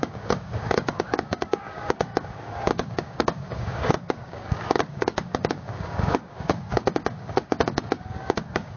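Fireworks display: aerial shells launching and bursting in a dense, rapid run of bangs and crackles, many a second, with the loudest burst about four seconds in.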